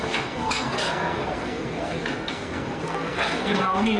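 Metal fork and spoon clinking and scraping on a ceramic plate and bowl: a few sharp clinks in the first second and more near the end, over background chatter.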